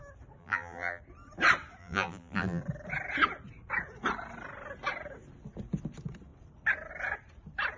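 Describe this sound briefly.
Puppy giving an irregular run of short, high yips and barks.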